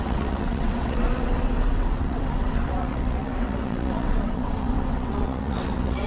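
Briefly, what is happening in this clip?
Vehicle machinery running steadily in a recycling yard, with a forklift working the waste bales: a low, even hum under faint voices.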